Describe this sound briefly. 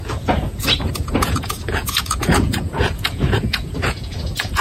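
A person chewing a mouthful of crisp raw cucumber, a faint run of irregular crunching clicks.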